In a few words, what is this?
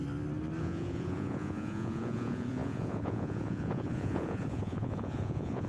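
motorcycle engine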